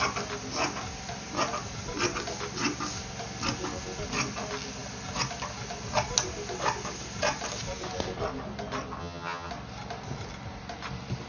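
Scissors snipping through Ankara cotton print fabric, trimming the excess from around a cardboard circle, in irregular short cuts about one to two a second.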